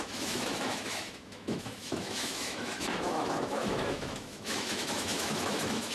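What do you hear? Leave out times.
Cardboard boxes scraping and rustling against each other as a snug inner box is worked up and out of a large outer carton, with scattered knocks.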